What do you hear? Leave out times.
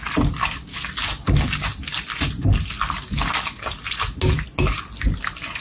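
Wooden spoon stirring aged kimchi and gochujang-marinated pork in a glass bowl: irregular wet squelching with light knocks.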